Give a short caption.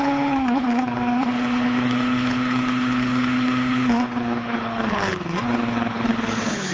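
Suzuki RG500 square-four two-stroke engine heard onboard, accelerating hard and shifting up through several gears, the revs climbing in each gear and dropping at each shift.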